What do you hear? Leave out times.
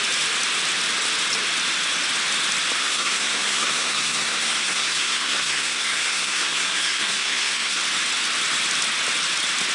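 Heavy rain pouring down in a thunderstorm, a steady even hiss, broken by four brief dropouts to silence from the webcam stream.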